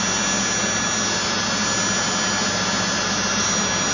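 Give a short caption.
Vacuum cleaner running steadily with a motor whine, its wand drawing dust from refrigerator coils.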